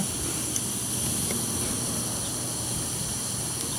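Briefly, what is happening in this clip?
A steady high-pitched hiss throughout, with a few faint, sparse ticks as a soldering iron and solder wire work a joint on a relay circuit board. The joint is being reflowed to repair cracked solder joints on the PGM-FI main relay.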